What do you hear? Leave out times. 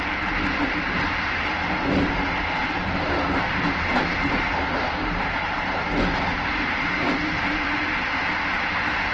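Passenger train running at speed, heard inside its rear carriage.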